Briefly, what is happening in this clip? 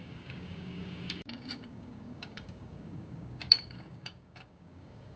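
Metal clicks and clinks of a 17 mm wrench on a Yamaha V-Star 650's oil drain plug as the plug is tightened back in.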